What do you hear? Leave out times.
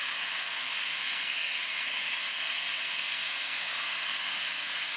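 Airbus A321's twin turbofan jet engines running at low taxi power as the airliner rolls past: a steady rushing noise with a thin high whine on top.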